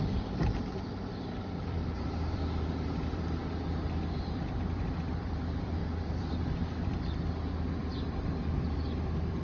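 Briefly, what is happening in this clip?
Engine and road noise heard from inside a vehicle's cabin while driving at town speed: a steady low drone with tyre rumble.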